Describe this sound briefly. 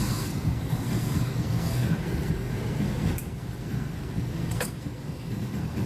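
Steady low mechanical rumble, like a running engine or passing traffic.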